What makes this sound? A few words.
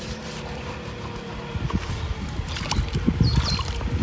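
water splashing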